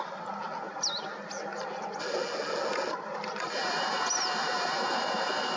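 Open-field ambience: a steady hiss with two short, high bird chirps, one about half a second in and one past the middle.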